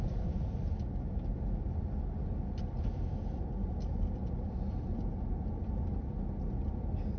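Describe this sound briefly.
Steady road and engine noise heard from inside a car cabin with the windows up, while driving along a paved highway: a low, even rumble of tyres and engine.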